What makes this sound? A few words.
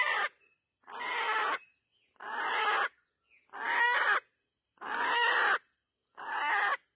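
junglefowl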